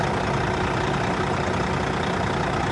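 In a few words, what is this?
diesel engine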